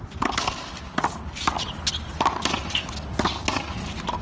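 A racquetball rally on an outdoor one-wall concrete court: a rapid, uneven series of about ten sharp pops as racquets strike the ball and the ball smacks the concrete wall and court.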